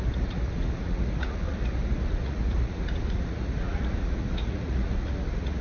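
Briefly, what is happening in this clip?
Scattered light metallic clicks of a wrench on a rear brake caliper bolt, over a steady low rumble of background noise.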